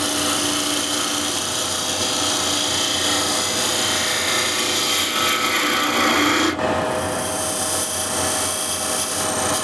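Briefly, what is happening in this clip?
Wood lathe running with a hand-held turning chisel cutting into the spinning wood, shaving it off in scraping passes over a steady motor hum.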